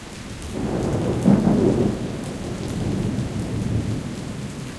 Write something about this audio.
Thunder during a tropical storm. Recorded in Kuala Lumpur, Malaysia, with a Zoom H6.